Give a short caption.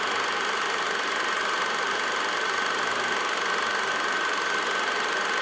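Film projector running: a steady mechanical whirr and hiss under one constant high whine.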